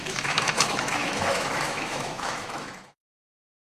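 Applause in a parliamentary chamber: many hands clapping in a dense patter that cuts off suddenly about three seconds in.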